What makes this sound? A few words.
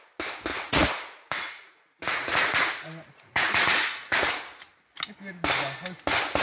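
pistol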